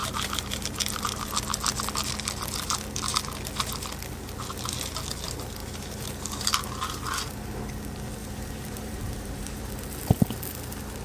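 Chocolate chips scattered from a cup, pattering onto a cast-iron bubble waffle iron full of batter for about eight seconds, followed by a quieter stretch as batter is poured over them. A steady low hum runs underneath, and there are two sharp clicks near the end.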